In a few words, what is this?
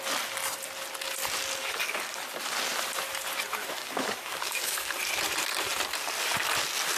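voices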